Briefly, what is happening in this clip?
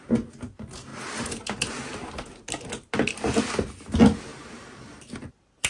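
Close handling noise.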